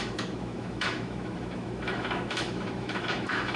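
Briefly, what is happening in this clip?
Screwdriver driving the screw that holds a graphics card's bracket to a PC case.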